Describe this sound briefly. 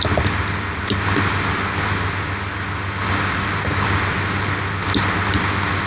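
Irregular, scattered clicks of a computer mouse and keyboard, about a dozen of them, over a faint steady hum.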